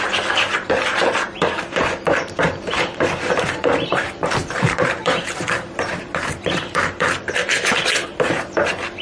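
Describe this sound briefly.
A bare hand mixing a thick, wet marinade of mayonnaise and sauces in a plastic bowl.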